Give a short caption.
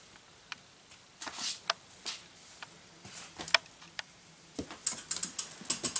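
Scattered light clicks and taps of kittens' paws and claws scrabbling on a hardwood floor as they play-fight.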